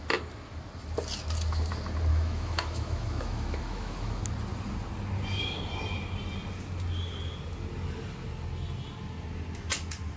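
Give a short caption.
Hammer driving a nail into a wooden board.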